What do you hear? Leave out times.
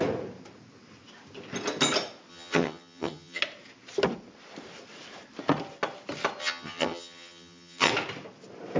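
Irregular metal clanks and knocks as a pry bar works a Dodge Journey's power steering pump loose from its mounting and the pump is pulled out by hand.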